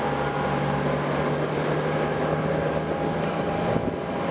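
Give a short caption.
Electric suburban trains at a platform: a Siemens Nexas set pulls in while another train stands by with a steady hum and whine.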